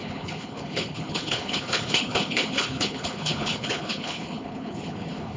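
Quick light clicking taps, about four or five a second for about three seconds, from food containers being handled and emptied into a blender jug.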